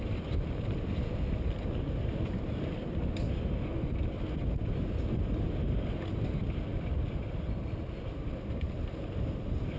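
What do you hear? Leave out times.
Wind buffeting a moving mountain bike rider's camera microphone, mixed with the rumble and rattle of riding a bumpy dirt singletrack, with scattered small knocks.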